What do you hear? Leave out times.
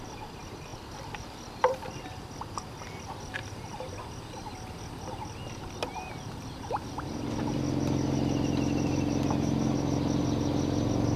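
Insects trilling in a steady, pulsing chorus, with a few small clicks in the first part.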